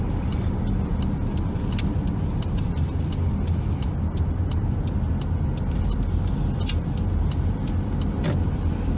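Steady low road and engine rumble of a car driving slowly, heard from inside the cabin, with light irregular ticks and clicks throughout and one sharper click about eight seconds in.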